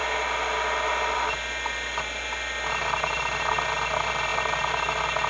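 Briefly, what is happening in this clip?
Seagate ST-251 5.25-inch MFM hard drive running a disk benchmark.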